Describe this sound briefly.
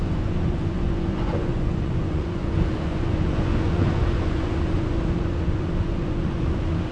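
Car driving: steady engine and road rumble.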